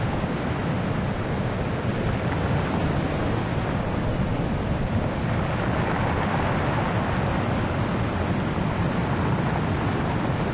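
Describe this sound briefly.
Sea surf washing and breaking against shore rocks, with wind.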